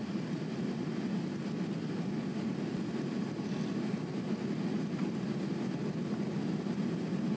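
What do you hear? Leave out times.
Steady rumble of a twin-engine jet airliner, heard from inside the cabin: engine and airflow noise during the descent on approach to landing.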